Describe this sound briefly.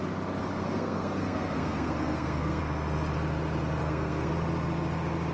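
Fendt Favorit 514 C tractor engine working steadily under load while pushing soil with a levelling blade.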